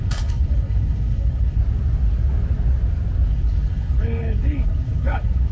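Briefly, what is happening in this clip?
Drawn-out shouted drill commands that rise and fall, given to a Marine rifle detail as it moves its rifles, over a steady low rumble of city traffic.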